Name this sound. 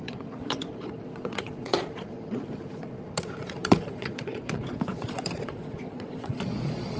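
camcorder housing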